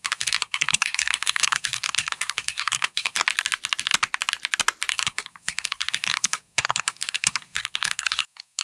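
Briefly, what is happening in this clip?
Mechanical keyboard with Gateron Yellow linear switches and GMK Pulse keycaps being typed on quickly and continuously, a fast stream of key clacks. It is a plate sound test: the same board is heard first with a POM plate.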